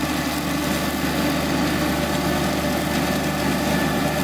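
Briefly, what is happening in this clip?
Toro Dingo mini skid steer running steadily under load, driving a flail mower through tall grass.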